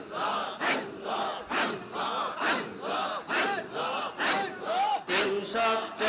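A large crowd of men chanting zikir together in loud rhythmic unison, about two chanted beats a second, the many voices rising and falling together.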